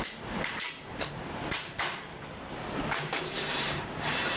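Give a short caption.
Irregular metal knocks and clanks as the Incra fence rails are shifted and adjusted on the table saw.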